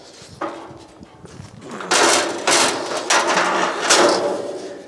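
Steel Airstream trailer frame being turned by hand on a DIY frame rotisserie: several metal scrapes and clanks over about two seconds in the second half, the last a sharp knock.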